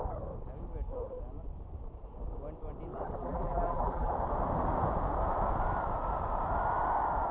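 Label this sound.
wind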